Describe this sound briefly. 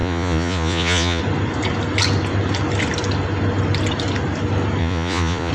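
Water splashing and dripping as a hand squeezes and pulls apart wet tamarind pulp soaking in a stainless steel pot of water, with a few sharper splashes along the way. A low steady hum runs underneath.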